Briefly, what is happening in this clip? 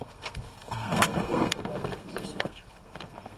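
Scattered clicks, knocks and rustling from someone moving about inside a pickup truck's cab.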